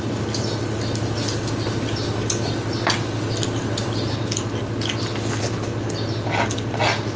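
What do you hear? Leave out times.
Mouth sounds of two people eating with their hands: soft chewing and small wet clicks and smacks.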